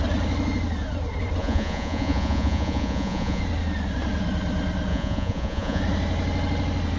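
Harley-Davidson Milwaukee-Eight 107 V-twin with a Two Brothers Racing aftermarket exhaust, running steadily at idle and low speed with a fast, even pulse as the motorcycle creeps forward at walking pace. A faint higher tone rises and falls a few times over it.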